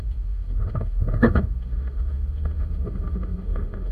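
Car driving, a steady low rumble of engine and road noise picked up by a dash-mounted camera, with a brief louder knock about one and a half seconds in. Faint ticks repeat about twice a second throughout.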